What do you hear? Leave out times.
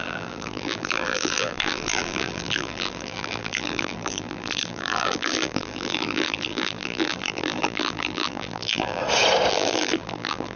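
Close-miked eating: mouthfuls of beef bulgogi and broth chewed and swallowed, with a wooden spoon scraping and knocking in a black earthenware ttukbaegi bowl.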